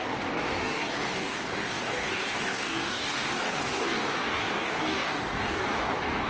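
Several stock car engines running hard around a short oval track, a loud steady engine noise with faint rising and falling pitches as cars pass.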